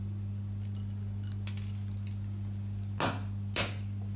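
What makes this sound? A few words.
kitchen utensils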